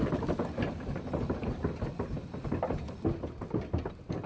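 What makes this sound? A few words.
traction engine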